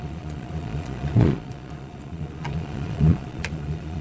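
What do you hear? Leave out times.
Cockpit noise of a Hawker 850XP business jet taxiing: a steady rumble of its Honeywell TFE731 turbofans and rolling gear.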